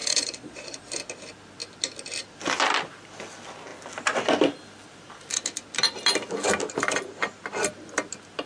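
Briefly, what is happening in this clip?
Irregular metallic clicks and clinks of a bearing puller's arms, jaws and screw being handled and fitted onto a moped engine's crankcase, with a few louder knocks of metal on metal.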